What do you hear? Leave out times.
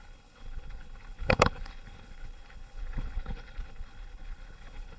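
Mountain bike rattling down a rough gravel track: a steady low rumble of tyres and wind on the microphone.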